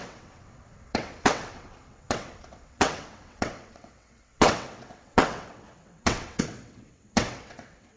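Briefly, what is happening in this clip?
Benwell 'Kaleidoscope' 25-shot firework cake firing.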